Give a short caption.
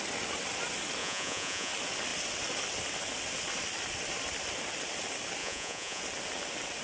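Heavy rain falling steadily, with rainwater running across and along a paved road.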